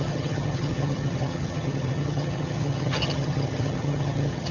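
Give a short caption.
A steady low hum, like a motor or appliance running, with a few faint ticks and clicks over it.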